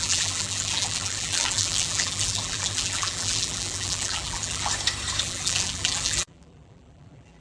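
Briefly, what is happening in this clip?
Kitchen tap running hard into a sink, the water splashing off a plate held under the stream.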